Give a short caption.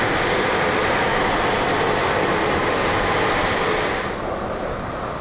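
Avro RJ85's four Honeywell LF507 turbofan engines running at taxi power, a steady jet noise with a faint high whine.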